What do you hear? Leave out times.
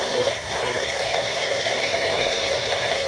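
Electric countertop blender running steadily on low speed, its glass jar holding rice blended with milk.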